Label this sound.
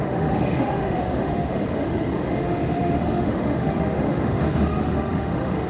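subway train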